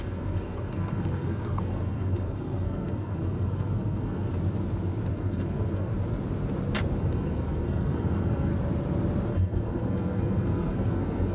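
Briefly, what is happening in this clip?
Steady low rumble of a car being driven, heard from inside the cabin: engine and tyre noise, with a hiss from the tyres on a wet road.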